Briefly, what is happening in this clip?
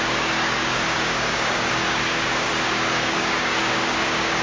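Steady hiss with a faint low hum underneath: the background noise of an open microphone and recording chain, with nothing else heard.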